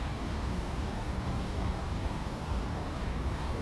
serwest: serwester see - the city, the country & me: lakeside
gentle wind through trees
the city, the country & me: september 5, 2010
Chorin, Germany, 5 September